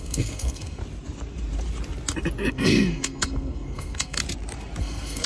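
A bunch of keys on a keyring jangling and clicking, with handling knocks and rustling as someone gathers things to get out of a car. A brief murmur of a voice comes about three seconds in.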